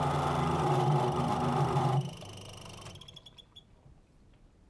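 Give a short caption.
Metal-cutting circular saw running as it cuts an aluminium tube.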